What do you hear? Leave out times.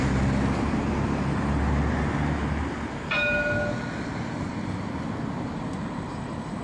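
Street traffic rumble while an Edinburgh tram, a CAF Urbos 3, waits at the stop.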